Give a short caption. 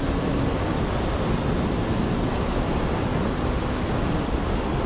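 KTM Duke 250 single-cylinder engine running at cruising speed, mostly buried under steady wind rush and road noise on the rider's microphone.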